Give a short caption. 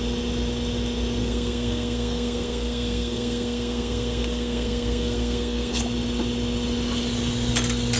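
TIG welding arc on stainless steel tubing: a steady electrical hum and hiss from the torch and welder.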